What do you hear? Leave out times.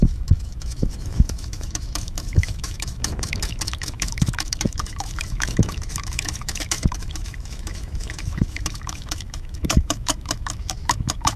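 Wire balloon whisk beating raw eggs in a bowl: a fast, continuous clicking of the wires against the bowl's side, with occasional louder knocks.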